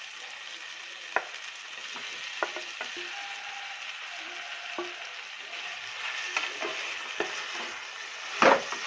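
Onion-tomato masala sizzling steadily in a frying pan, with a wooden spatula stirring and scattered knocks and scrapes against the pan; the loudest knocks come near the end.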